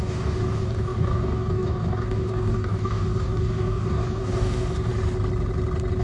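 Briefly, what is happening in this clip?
Small fishing boat's outboard motor running at a steady speed, a constant droning hum.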